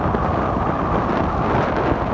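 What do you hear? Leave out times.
Steady rush of wind buffeting the microphone of a moving car, over low engine and road noise.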